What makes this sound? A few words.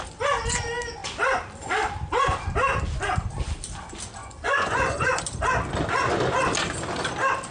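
dog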